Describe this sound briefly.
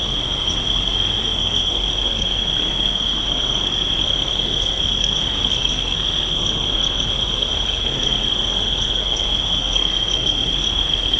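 Night insects trilling in one continuous, unbroken chorus, with faint scattered short chirps higher up.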